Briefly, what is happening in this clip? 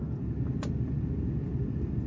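Steady airliner cabin noise.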